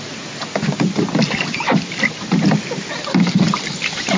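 A canoe being handled in shallow water: faint, scattered knocks and splashes from the paddle and hull, a few a little louder at about one, two and three and a half seconds in.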